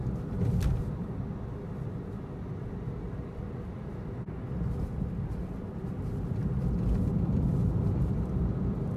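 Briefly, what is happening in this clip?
A car driving along a road, heard from inside the cabin: a steady low rumble of tyres and engine.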